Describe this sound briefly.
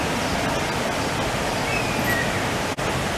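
Steady, even outdoor background hiss.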